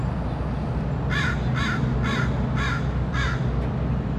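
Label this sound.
crow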